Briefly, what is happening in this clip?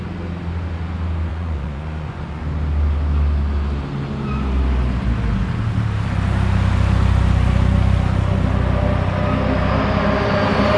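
BMW E30 M3 Sport Evolution's four-cylinder S14 engine running at low revs, growing gradually louder.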